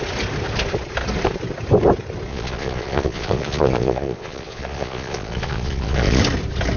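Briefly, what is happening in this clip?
Vehicle running slowly over a rough, rocky dirt track, heard from inside the cab: a steady engine and tyre rumble.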